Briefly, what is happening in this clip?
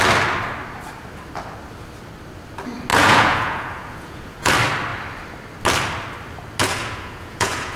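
A basketball bouncing on a gym court floor, each bounce a sharp smack that echoes through the big hall.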